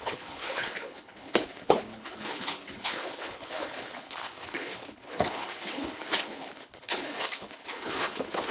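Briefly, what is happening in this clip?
Latex 260 twisting balloons being handled and twisted by hand: irregular rubbing, squeaking and crinkling of the rubber.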